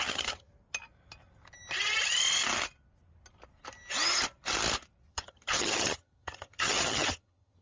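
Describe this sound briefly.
Ryobi cordless driver with a 14 mm socket running in about eight short bursts.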